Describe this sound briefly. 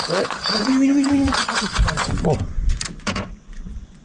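Fishing tackle being handled: hard lures and hooks clink and click against each other in a tackle tray.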